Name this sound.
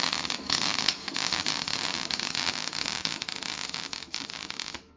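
welder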